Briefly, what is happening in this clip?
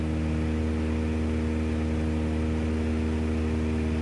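Small propeller plane's engine drone heard from inside the cabin in level flight: a steady, loud hum with a slow rise and fall.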